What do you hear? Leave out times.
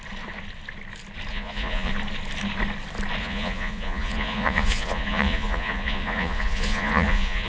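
Water splashing and sloshing around a kayak on choppy, wave-tossed water, rising and falling with sharper splashes now and then.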